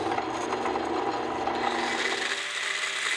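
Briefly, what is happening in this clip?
Corded angle grinder with a cut-off wheel cutting steel pipe, a steady rasping grind.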